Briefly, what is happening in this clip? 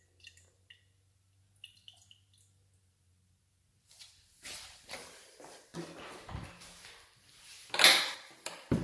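Urinal flush valve (chrome flushometer) flushing.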